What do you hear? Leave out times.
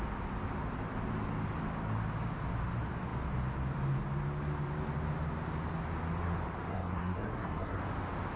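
Steady road-traffic rumble from the freeway bridge overhead and the surrounding roads.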